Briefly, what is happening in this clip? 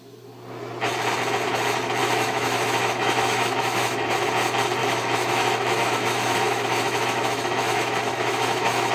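Ceiling exhaust fan with bad bearings switched on and running.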